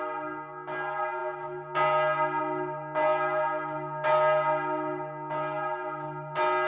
essen, old catholic church, bells - essen, friedenskirche, glocken
After listening to the ensemble of bells, you can now listen to the single bells each recorded seperately - starting with the biggest one.
Projekt - Klangpromenade Essen - topographic field recordings and social ambiences